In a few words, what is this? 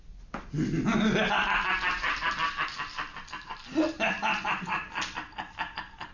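laughter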